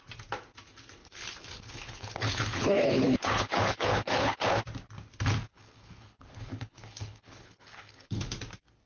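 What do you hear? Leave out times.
Hands squelching and slapping a wet heap of raw minced meat, with the crinkle and crack of the foil cases of mince pies being pressed into it: a quick run of sharp wet slaps and cracks.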